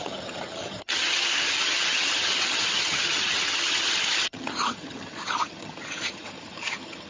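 Tomato and onion sizzling in a hot pot for about three seconds, a steady hiss that starts and stops abruptly, then a knife slicing through crisp green and red peppers in short crunchy cuts about once a second.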